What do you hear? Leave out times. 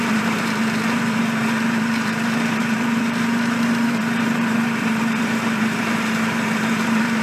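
Miniature railway locomotive hauling a works train, its motor running steadily with an even hum that holds the same pitch throughout.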